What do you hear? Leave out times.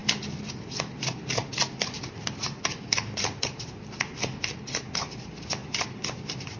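A deck of rainbow oracle cards being shuffled by hand.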